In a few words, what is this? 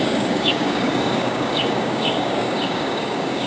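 bird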